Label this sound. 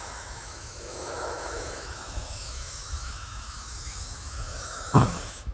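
hiss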